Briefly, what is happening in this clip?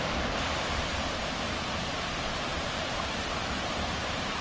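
Ramona Falls, a tall waterfall cascading down a mossy rock face, rushing steadily.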